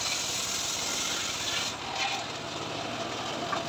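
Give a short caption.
Homemade circular saw bench cutting leucaena logs: the drive motor and blade run with a steady low hum, while a hissing rasp of the blade biting through the wood comes and goes in about five separate cuts.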